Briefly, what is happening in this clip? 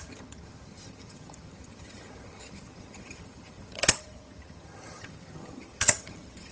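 Three sharp clicks from handling the plastic slack-management clips and tray while fiber is looped through them, two of them with a brief faint ring after.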